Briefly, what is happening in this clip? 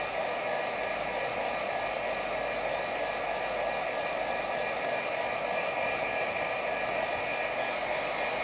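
Handheld iTeraCare terahertz wand running with a steady, hair-dryer-like fan whir.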